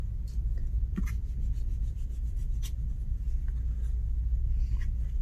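Construction paper rustling and rubbing as hands roll it around a cardboard toilet-paper tube and press it onto the glue, a few faint crinkles over a steady low hum.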